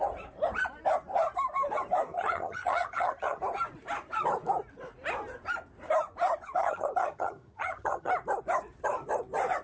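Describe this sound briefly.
Many dogs barking at once in shelter kennel runs, in a rapid, continuous, overlapping chorus.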